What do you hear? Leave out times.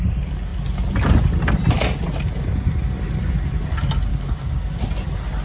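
Heavy machine's engine running steadily with a low rumble, with scattered short rattles and clicks over it.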